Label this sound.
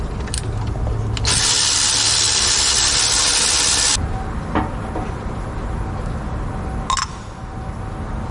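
cordless ratchet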